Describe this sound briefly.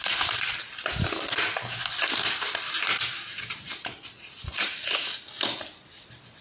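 Sheet of origami paper being folded and creased by hand.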